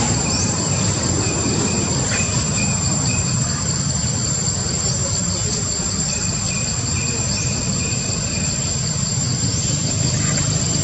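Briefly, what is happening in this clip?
Steady, high-pitched chorus of insects trilling in the trees.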